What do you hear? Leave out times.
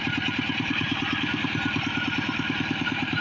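Single-cylinder diesel engine of a two-wheel walking tractor running steadily, with even, rapid firing pulses.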